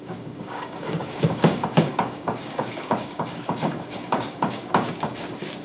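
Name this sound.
frying pan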